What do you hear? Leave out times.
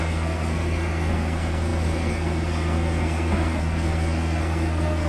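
Manjeet 1 HP piston air compressor running with a steady low hum.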